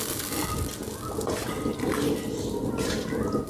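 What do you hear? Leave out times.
Wooden spatula stirring a thin coconut-milk sauce in a metal wok, with wet sloshing and scrapes and knocks of the spatula against the pan now and then.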